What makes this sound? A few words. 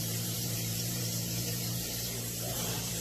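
faucet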